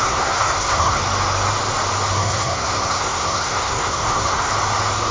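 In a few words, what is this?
airbrush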